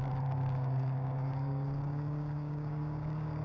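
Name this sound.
motorcycle engine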